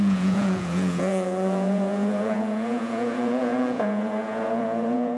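Peugeot 106 rally car's engine held at high revs under load as it drives through a corner close by, its pitch wavering. The revs dip about half a second in and break briefly about three and a half seconds in, like gear changes.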